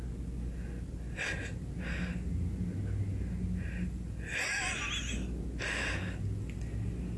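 A person close to the microphone laughing under their breath in a few short, breathy snorts and gasps, the longest about five seconds in, over a steady low street rumble.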